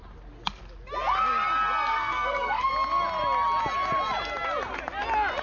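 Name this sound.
softball crowd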